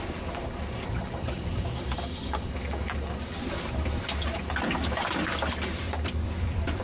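Fly reel clicking irregularly as a hooked fish is played on a bent fly rod, with a couple of louder clicks about four and a half seconds in, over a low steady rumble.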